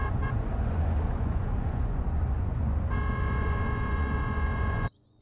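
Car horn giving two short toots, then one long blast, over a loud, steady rumbling noise. Everything cuts off suddenly near the end.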